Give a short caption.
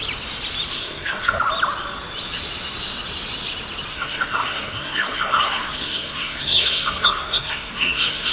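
Forest bird chorus.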